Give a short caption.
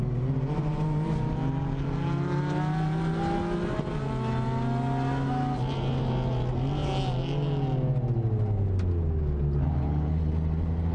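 Turbocharged three-cylinder engine of a Daihatsu Mira L500 race car, heard from inside the cabin, revving up through the gears and falling back off the throttle into corners, over and over.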